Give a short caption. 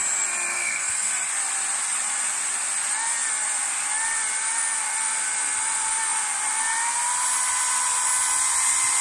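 Chainsaw running continuously while cutting through a thick tree trunk into rounds. Its pitch wavers up and down as the chain bites into the wood and eases off.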